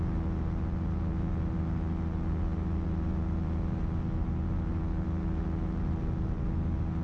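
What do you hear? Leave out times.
Quicksilver Sport 2S ultralight aircraft's engine running at a steady speed, a constant loud drone that holds one pitch throughout.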